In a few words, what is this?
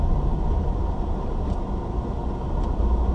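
car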